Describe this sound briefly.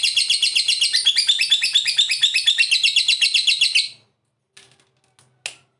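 A lovebird giving a long 'ngekek' chatter.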